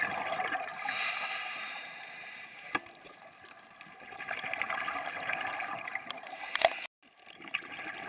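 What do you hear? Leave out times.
Scuba diver's regulator breathing heard underwater.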